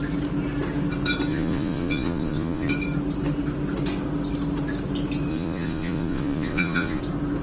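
Eating at the table: scattered light clicks and clinks of utensils and dishes, a few sharper ones spread through, over a steady low hum.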